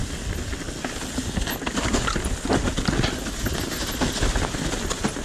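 Mountain bike descending a rocky singletrack covered in dry leaves: tyres rolling and crunching over leaves and stones, with a constant irregular clatter of knocks and rattles from the bike.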